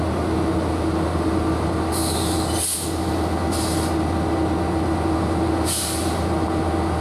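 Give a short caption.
Metrolink F125 diesel-electric locomotive idling at a standstill, a steady engine drone with a low hum. Short sharp hisses of air from the brake system break in several times.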